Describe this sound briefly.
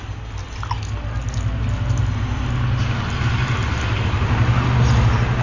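Close-up wet chewing of a mouthful of dal and rice, with squelching as fingers mash and mix dal into rice on the plate, and scattered small wet mouth clicks over a low rumble.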